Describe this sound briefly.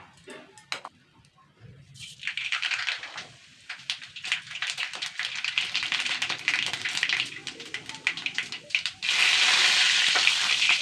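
Hot oil crackling in a steel kadhai, with a few metal knocks.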